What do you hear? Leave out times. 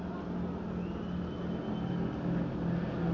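Two Boeing B-17 Flying Fortresses passing overhead, their four-engine Wright R-1820 Cyclone radial engines making a low, steady drone.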